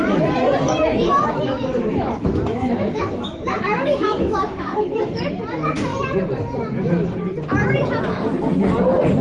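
Children playing amid the overlapping chatter of many voices in a large hall.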